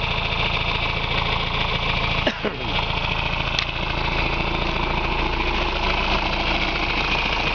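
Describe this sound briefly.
John Deere 2355 tractor's three-cylinder diesel engine idling steadily, running again after being split and reassembled with a new clutch.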